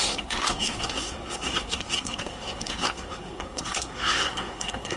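Gloved hands rummaging in a cardboard box compartment: faint rustling with a few light clicks and taps as small parts and packaging are handled.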